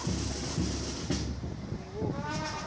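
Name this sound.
horn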